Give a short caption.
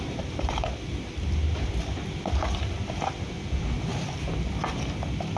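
Metal spoon stirring thick, wet rice-flour batter in a plastic bowl, with scattered short clicks as the spoon knocks and scrapes the bowl.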